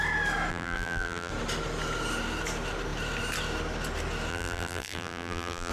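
A rooster crows in the background, one arched call near the start. A dog crunches a crisp scrap of papad, with sharp crunches about three seconds in and, loudest, about four and a half seconds in.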